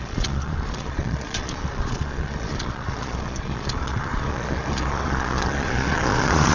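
Wind buffeting the microphone of a camera riding on a road bicycle, over the rumble of tyres on asphalt. Light clicks come about once a second, and the noise swells near the end.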